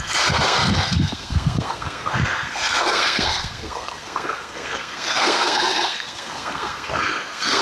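Small sea waves washing in, a hiss of water that swells and fades about every two and a half seconds, with low thumps in the first two seconds.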